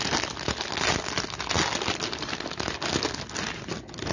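Clear plastic packaging bags crinkling in the hands as they are handled, a dense run of irregular crackles that eases off briefly near the end.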